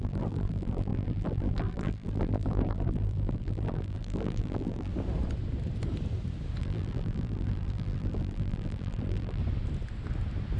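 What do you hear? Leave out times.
Strong gusty wind buffeting an outdoor camera microphone, a loud, steady low rumble, with heavy sea surf breaking on a rocky shore underneath.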